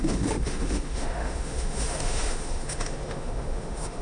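Light clicks and knocks of plastic oil bottles, a plastic cup and a syringe being handled, clustered in the first half second, then a few scattered small taps.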